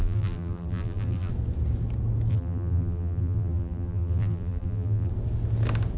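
Steady low rumbling hum of background room tone, with a few faint, soft clicks scattered through it.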